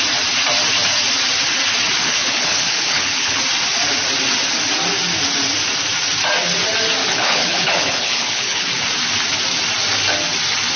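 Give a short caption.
Chopped onions sizzling in hot oil on a tawa griddle.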